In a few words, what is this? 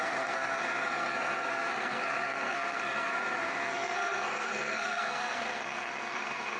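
RC nitro engine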